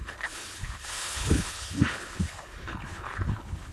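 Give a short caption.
Dry cut grass rustling and swishing as it is gathered with a long-handled hand tool, in several separate sweeps, with dull low thumps in between.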